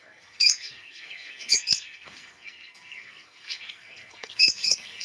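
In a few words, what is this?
budgerigar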